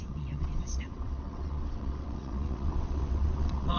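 Low, steady rumble of a car's road and engine noise heard from inside the cabin while driving.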